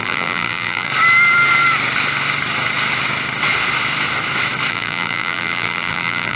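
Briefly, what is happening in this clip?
Engine running at a steady speed under a rushing noise of wind or water.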